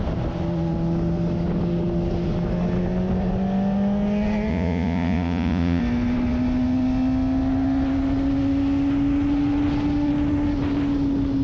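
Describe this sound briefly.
Kawasaki Ninja ZX-25R's 250 cc inline-four engine under way.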